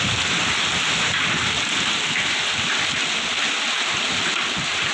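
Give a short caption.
Heavy rain mixed with hail pelting ground already white with hailstones and lying under water: a dense, steady patter of many small hits.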